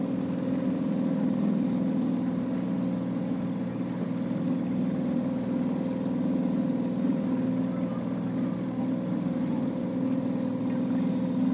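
Outboard motor running steadily, heard from aboard the motorboat.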